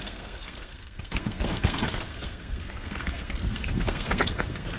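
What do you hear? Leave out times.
Intense Tracer enduro mountain bike riding down a rough, wet trail.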